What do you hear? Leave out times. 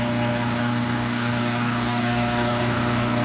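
Petrol-engined balloon inflator fan running and blowing cold air into a hot-air balloon envelope.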